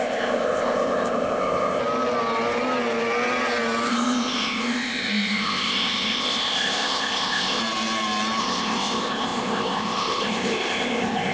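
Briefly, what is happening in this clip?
Outboard motors of at least two 30 hp tunnel racing boats running at full throttle together, a loud, steady high-pitched whine that wavers slightly in pitch.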